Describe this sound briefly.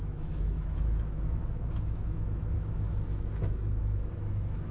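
MAN TGX 18.460 truck's straight-six diesel running at a steady cruise, a low continuous drone with road rumble.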